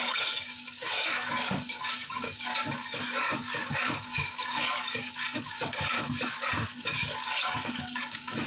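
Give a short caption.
Hand stirring soaked rice in milk and water inside an aluminium pressure cooker: liquid sloshing and swishing with small knocks against the metal pot.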